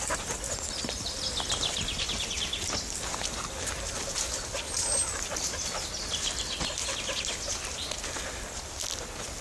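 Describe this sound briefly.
A group of dogs on a dry woodland path: paws and footsteps crackling over dry leaves and twigs in scattered small clicks, with a dog panting.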